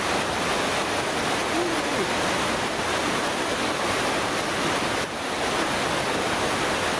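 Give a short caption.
Mountain creek rushing and splashing over rocks in a steady cascade.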